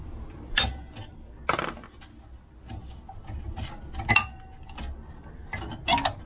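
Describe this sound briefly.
Metal clinks and rattles of a Volvo 940's drum-type handbrake shoes and their springs as they are worked off the rear brake backing plate by hand.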